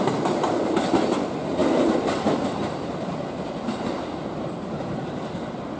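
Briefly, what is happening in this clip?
JR East E257 series limited express electric train passing close by, its wheels clattering rapidly over rail joints and points.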